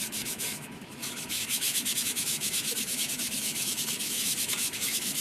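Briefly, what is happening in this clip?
Sandpaper being rubbed by hand over a brass bowl, a dry scratchy rasp of quick back-and-forth strokes.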